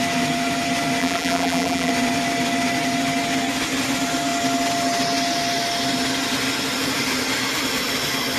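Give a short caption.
Vinyl record-cutting lathe running: a steady motor whir and hiss over a constant whine and a lower hum.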